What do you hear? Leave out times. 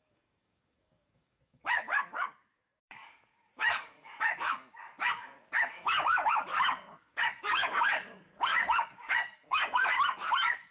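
Small pinscher dogs barking angrily.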